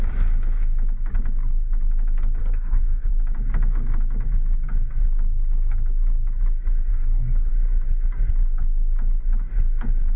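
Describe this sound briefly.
A 4x4 off-road vehicle driving over a muddy dirt road, heard from a camera on its hood: a steady low rumble of engine and wind.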